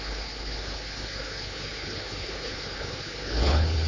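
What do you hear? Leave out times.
2002 Mazda Protege's 2.0-litre four-cylinder engine idling steadily on a cold start.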